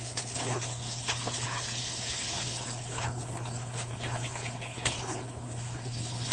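Garden hose spray hissing steadily as it lands on grass and on a dog, over a low steady hum, with a few short sharp clicks along the way.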